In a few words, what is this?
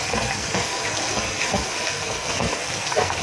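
frying food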